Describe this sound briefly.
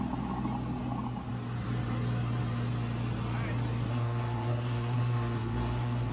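Engine of a turbocharged Toyota Supra race car (Precision 8385 turbo) starting at once and idling steadily on its first run after an oil change.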